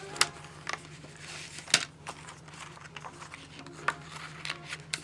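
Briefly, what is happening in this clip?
A plastic DVD case and its paper insert being handled: scattered clicks and taps of the plastic.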